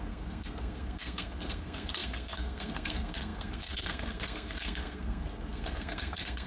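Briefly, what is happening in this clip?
Small metal tools being handled and set down on a bench: irregular light clicks and clinks.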